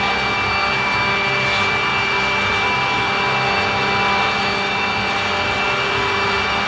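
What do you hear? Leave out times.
Andreoni Standard 12 multi-spindle copy-milling (pantograph) machine running, its router bits cutting into wooden blocks: a steady whine from the spindles over the rasp of the cutters in the wood.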